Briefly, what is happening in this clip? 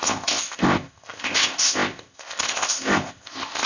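Crunchy slime being kneaded, squeezed and stretched by hand: dense crackling and crunching that comes in repeated bursts with brief pauses between squeezes.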